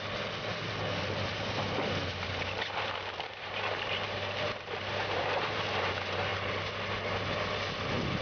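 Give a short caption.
Link-Belt tracked excavator's diesel engine running steadily while its bucket tears into a wooden house, with wood splintering and debris crashing down.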